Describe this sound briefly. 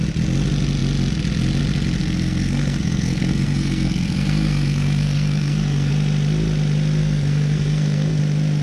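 A 2023 Suzuki GSX-R1000R's inline-four engine idling steadily through a full titanium M4 Street Slayer exhaust with a carbon-fibre can, just after being fired up.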